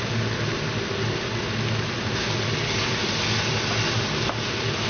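Minced meat and chopped vegetables frying in a pan with a steady sizzle, which grows brighter and hissier about two seconds in.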